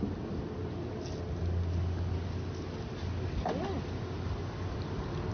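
Hands rubbing and scrubbing a wet, soapy dog's coat, a soft wet squishing. A short sharp sound stands out about three and a half seconds in.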